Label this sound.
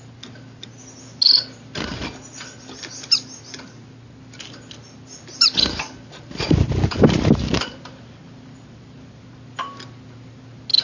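finch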